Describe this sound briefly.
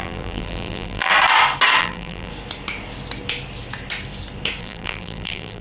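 Hands pressing and rolling raw minced beef into kofta balls around boiled eggs: a run of small wet, sticky smacks and squelches between the palms.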